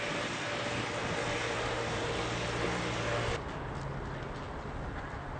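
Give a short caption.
Outdoor ambience: a steady rushing noise over a low, engine-like hum, in the manner of distant traffic.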